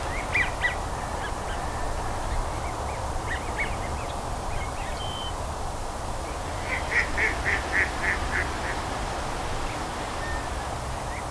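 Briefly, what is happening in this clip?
Wild waterfowl calling on open water over a steady watery background. The calls come as scattered single calls.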